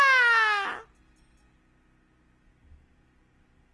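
A man's loud, very high-pitched yell held for about a second, sliding down in pitch, then cutting off.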